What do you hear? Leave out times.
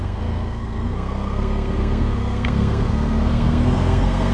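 Motorcycle riding uphill with heavy wind noise on the microphone.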